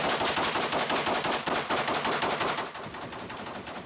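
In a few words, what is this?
gunfire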